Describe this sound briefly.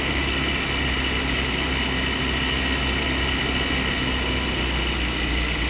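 Quad (ATV) engine running steadily as it rides over hard beach sand.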